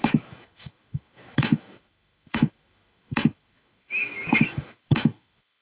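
Five sharp, short clicks at uneven intervals, with a brief high squeak just before the last one.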